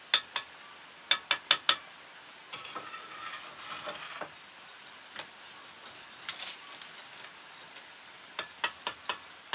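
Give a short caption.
A bricklayer's trowel tapping bricks down into their mortar: runs of three to six quick, sharp, ringing taps, repeated a few times, with a few single knocks and scrapes between.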